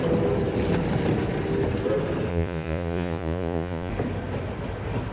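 Steam train with wooden passenger coaches running along the track, a steady rumble and rattle of wheels and cars.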